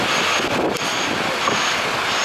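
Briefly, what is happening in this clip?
A stationary fire engine idling, a steady vehicle rumble mixed with street noise.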